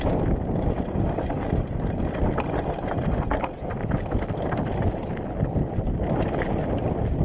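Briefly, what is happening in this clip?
Wind buffeting the camera's microphone and mountain-bike tyres rolling over a dirt and gravel trail on a downhill descent, with scattered knocks and rattles over bumps.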